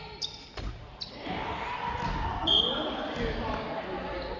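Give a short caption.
Family badminton rally on a wooden gym floor: sharp racket-and-shuttle hits and footfalls echo through the hall. Voices talk throughout, and a few short, high squeaks cut in.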